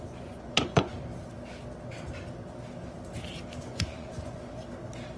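Hands pressing and kneading fondant on a plastic cutting mat: soft handling noise with a few light sharp clicks, two of them close together about half a second in, over a steady low hum.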